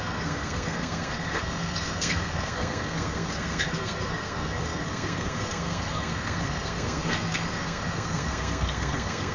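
Mysore bonda batter balls deep-frying in hot oil in a large iron kadai: a steady sizzle and bubble with a few faint ticks, over a low steady hum.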